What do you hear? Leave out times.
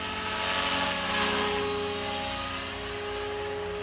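Electric Align T-Rex 500 RC helicopter in aerobatic flight: a high-pitched motor and gear whine over rotor blade whoosh.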